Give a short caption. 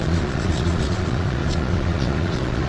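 Felt-tip marker rubbing and scratching on paper in short strokes as an area is coloured in.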